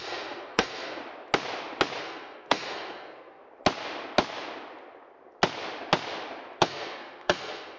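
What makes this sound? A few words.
gunshots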